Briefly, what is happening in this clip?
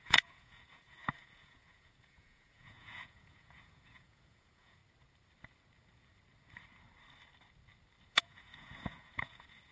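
Water slapping against a small boat's hull, with wind rumbling on the microphone.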